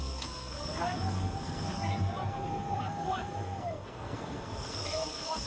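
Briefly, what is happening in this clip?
Honda outboard engines driving the boat while it follows a hooked marlin.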